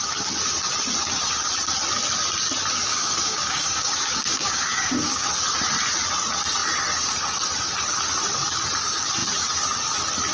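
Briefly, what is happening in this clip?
Potato rings deep-frying in hot oil in a frying pan: a steady sizzle and hiss of bubbling oil, with a few light taps as a silicone spatula turns the rings.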